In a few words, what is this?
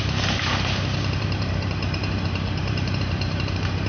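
chainsaw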